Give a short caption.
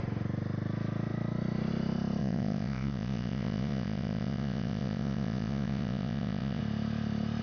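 Honda CB250 Twister's single-cylinder four-stroke engine running as the bike rolls along at low speed, heard from the rider's position.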